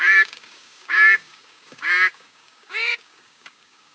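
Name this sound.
shotgun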